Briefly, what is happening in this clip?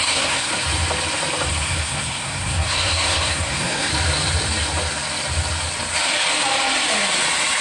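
Turmeric-coated pieces of snakehead (shol) fish sizzling in hot oil in a pan.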